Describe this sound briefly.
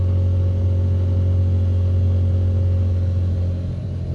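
Motorcycle engine of a tricycle (motorcycle with sidecar) running steadily under way.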